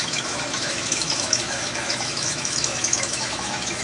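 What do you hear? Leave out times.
Aquarium aeration: air bubbles rising and breaking at the water surface, a steady trickling fizz with many small pops throughout.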